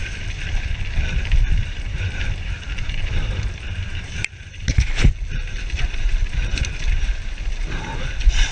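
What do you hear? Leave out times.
Mountain bike descending a gravel forest trail at speed: wind buffeting the camera microphone over a steady rumble of tyres on the dirt.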